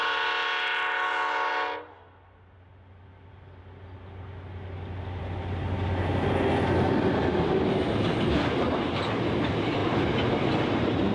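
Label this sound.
freight train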